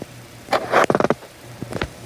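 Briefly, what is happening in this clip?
Handling noise and fabric rustling: scattered light clicks and rustles.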